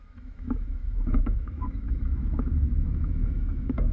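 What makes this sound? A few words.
wind noise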